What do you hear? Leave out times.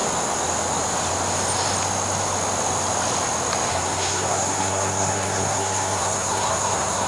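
Steady high-pitched insect chorus over a faint even background hiss.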